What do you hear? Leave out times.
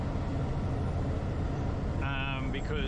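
Heavy truck's diesel engine and road noise heard from inside the cab, a steady drone while cruising at highway speed.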